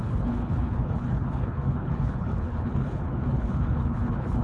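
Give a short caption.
Steady low road rumble of a car driving at highway speed, heard inside the cabin, with small irregular bumps from the road surface.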